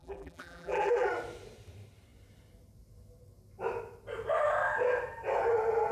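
A dog barking: a short bark a little over half a second in, then a run of four barks from about three and a half seconds in.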